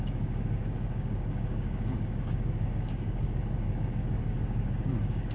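Semi-truck's diesel engine idling, a steady low rumble heard inside the cab, with a few faint clicks over it.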